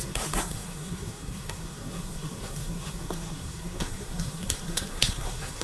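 Small irregular scrapes and clicks of a steel palette knife mixing oil paint on the palette and working it onto the canvas, over a low steady hum.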